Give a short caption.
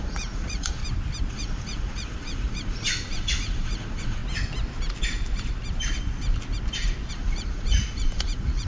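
Small animals chirping: a rapid, evenly repeated series of high chirps runs through, over a low rumble.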